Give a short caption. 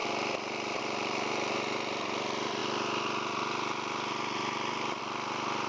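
A 3.75 hp Briggs and Stratton vertical-shaft engine on an MTD rototiller running steadily.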